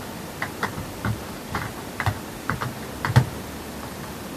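Roller skates clacking on a hard balcony floor as the skater steps along: a faint string of irregular short clicks and knocks, the loudest a little over three seconds in.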